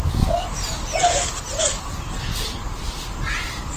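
A few faint short animal calls, three in the first two seconds, over a low steady background rumble.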